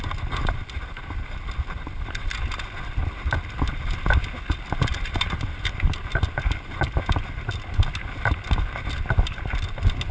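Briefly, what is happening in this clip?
Mountain bike riding down forest singletrack, heard from a handlebar-mounted camera: a steady low wind rumble on the microphone with constant rattling and knocking from the bike over the trail's bumps.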